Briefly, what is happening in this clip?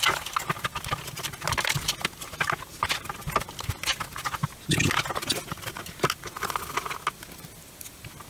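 Irregular knocks and clicks of the Milwaukee M18 multi-bay charger's hard plastic housing halves being handled, turned over and set down on a silicone work mat.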